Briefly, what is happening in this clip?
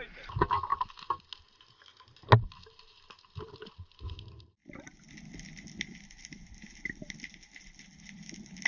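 Underwater sound picked up through a diving camera.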